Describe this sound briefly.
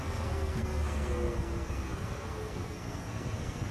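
Busy street traffic: cars and buses running past in a steady rumble.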